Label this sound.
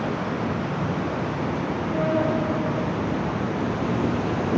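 vehicle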